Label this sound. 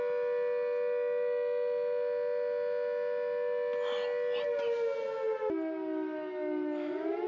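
drone tone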